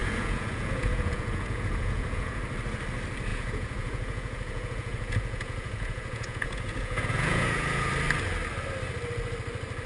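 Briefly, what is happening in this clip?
Suzuki Burgman 400 scooter's single-cylinder engine running as it rolls slowly along.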